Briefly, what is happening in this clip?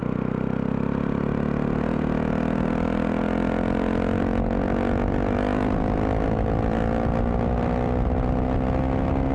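Motorcycle engine under way, its pitch climbing steadily as it accelerates.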